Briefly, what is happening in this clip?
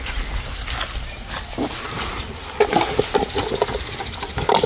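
A black-and-white calf nosing at a metal pail held out to it.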